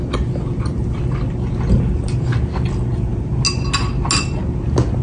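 Tableware clinking at a meal: chopsticks tapping on ceramic dishes and bowls, with light scattered clicks and a few brief ringing clinks about three and a half seconds in, over a low steady room hum.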